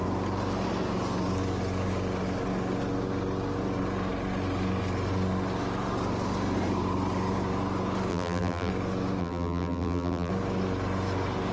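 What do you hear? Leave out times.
Toro Personal Pace self-propelled lawn mower's Briggs & Stratton 190cc engine running steadily at constant speed while mowing grass.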